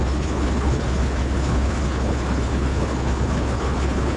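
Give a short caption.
Rice combine harvester's diesel engine and machinery running steadily: a loud, even drone with a strong deep hum and no change in speed.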